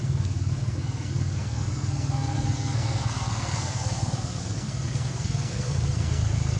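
Steady low rumble of an engine running.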